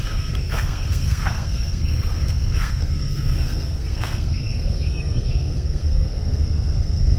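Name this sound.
footsteps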